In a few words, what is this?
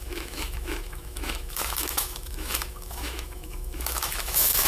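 chip bag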